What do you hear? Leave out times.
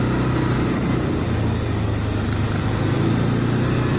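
Quad bike (ATV) engine being ridden off-road, its revs rising and falling again and again with throttle changes.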